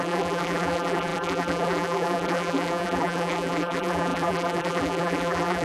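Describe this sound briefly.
Stream water running over rocks: a steady, even rushing with no change in level.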